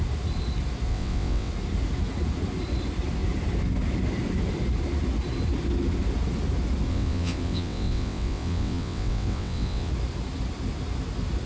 Sound effects > Objects / House appliances
This was recorded with an iPhone 14 Pro The sound of my cathode ray tube television. Noisy environment in the background, my house doesn't have the best sound isolation.